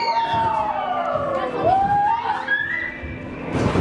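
A young person's long drawn-out yell that slides down in pitch over about two seconds, followed by a shorter rising yell, as kids flip on trampolines.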